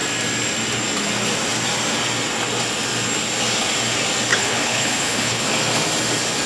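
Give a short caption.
Steady faint whir and hiss of Bachmann N-gauge Peter Witt DCC streetcars running continuously around the track.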